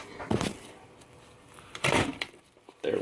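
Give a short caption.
Spring-loaded metal draw latches on a Ludlum 14C rate meter's case being unsnapped and the case opened by hand: scattered sharp metallic clicks and clacks.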